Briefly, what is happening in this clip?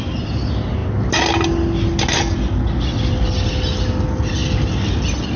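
Maxixe fruits (West Indian gherkins) dropped into a stainless steel bowl.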